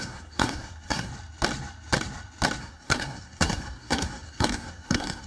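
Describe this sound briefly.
Modular Rhythm Machine: several servo-driven percussion boxes, their sticks striking the wooden boxes in dense, rapid rhythms over a steady hum.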